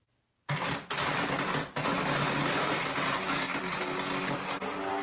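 Hand-held immersion (stick) blender running in a tall cup, blending a smoothie of almond milk, banana and ice cubes. The motor starts under half a second in, cuts out for a moment just before two seconds, then runs on steadily.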